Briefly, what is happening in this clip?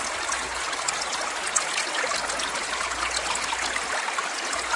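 Shallow stream running over rocks: a steady rush and trickle of water.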